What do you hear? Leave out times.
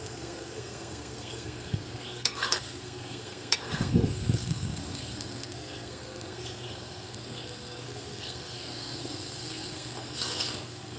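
Cabbage, carrot and snow peas sizzling as they are stir-fried in a hot wok, a spatula scraping and knocking against the pan now and then.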